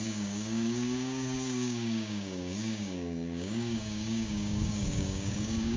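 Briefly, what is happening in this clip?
Chainsaw running as it cuts wood, the engine revving up and dropping back over and over.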